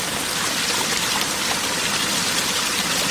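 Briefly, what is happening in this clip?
Mountain waterfall cascading over rock: a steady, unbroken rush of falling water, heavy in hiss.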